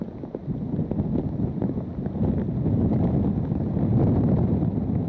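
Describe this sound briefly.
Hurricane-force wind gusting hard against the microphone, a loud rushing buffet with crackles.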